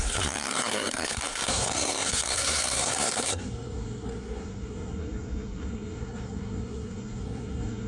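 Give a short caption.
MIG welder plug-welding a sheet-steel bed brace to the truck bed floor.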